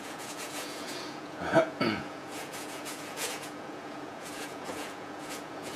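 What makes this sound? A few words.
paintbrush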